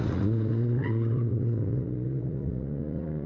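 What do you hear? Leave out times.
1999 Alfa Romeo GTV rally car's engine running hard.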